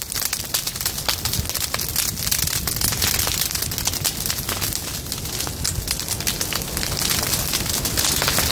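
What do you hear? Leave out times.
Prescribed-burn flame front creeping through dry goldenrod and prairie stems, with dense, continuous crackling and popping over a steady low rumble.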